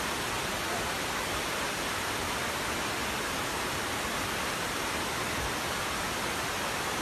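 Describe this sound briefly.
A large waterfall rushing steadily as water pours over a cliff and across rock ledges.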